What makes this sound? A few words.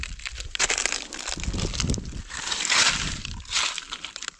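dry leaves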